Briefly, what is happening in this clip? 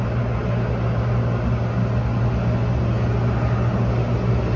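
Combine harvester with a corn head running steadily as it harvests dry corn, its engine drone slowly growing louder as it approaches.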